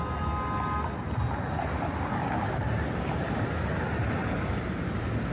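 Outdoor city street ambience: a steady low rumble of traffic and wind on the microphone, with faint distant voices. A faint high tone stops about a second in.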